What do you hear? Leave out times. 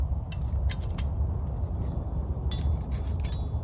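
Thin metal panels of a folding camp stove clicking and clinking as they are unfolded and slotted together, in runs of light clicks with short pauses.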